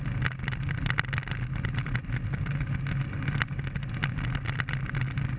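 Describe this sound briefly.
Steady rush of wind over the microphone of a camera riding on a road bike at speed, with the tyres rolling on rough asphalt; a constant low rumble with no change throughout.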